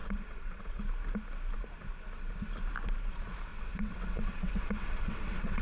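A river rapid rushing, heard close from a plastic whitewater kayak as it paddles into white water, with frequent short splashes and knocks of paddle strokes. The rush of the rapid grows louder near the end.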